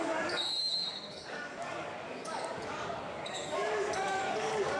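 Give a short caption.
Basketball dribbled on a hardwood gym floor during play, with indistinct voices of players and spectators calling out, echoing in a large gymnasium.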